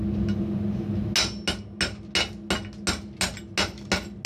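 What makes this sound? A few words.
chipping hammer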